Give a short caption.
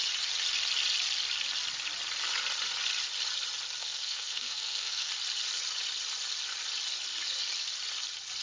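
Marinated fish pieces sizzling in hot oil in an iron wok.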